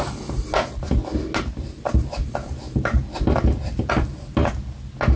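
Small screwdriver driving a tiny screw into a plastic model part: faint, irregular clicks and scratches as the screw bites into the plastic.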